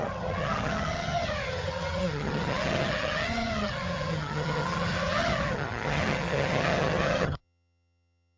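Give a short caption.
The brushless motors and propellers of a 5-inch FPV racing quadcopter (T-Motor 2207 motors) whine in flight, the pitch rising and falling constantly with the throttle.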